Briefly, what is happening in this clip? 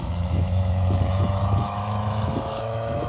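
Off-road race buggy's engine running hard as it passes close and pulls away, its pitch climbing as it accelerates.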